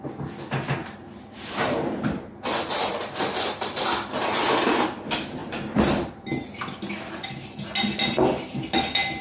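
A metal fork clinking and knocking against a ceramic mixing bowl and other cutlery, in an irregular run of clinks, as egg yolks and cream are beaten together.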